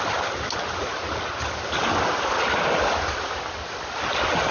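Wind rushing and buffeting the microphone, a faint steady noise that swells about two to three seconds in, with one sharp click just under a second in.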